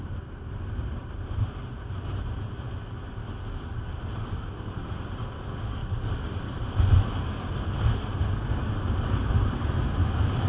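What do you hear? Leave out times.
Wind buffeting the microphone while riding a Peugeot Metropolis 400 three-wheeled scooter, over the steady drone of its engine and tyres.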